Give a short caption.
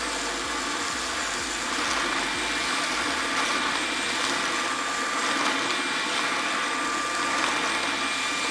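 Pando V9 Pro cordless stick vacuum running at maximum suction while sucking up loose cat litter: a steady motor whine over a rushing airflow noise.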